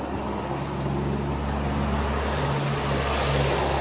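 A jeep's engine running as it drives along a wet road, with a steady low hum that grows gradually louder, over the hiss of tyres on the wet surface.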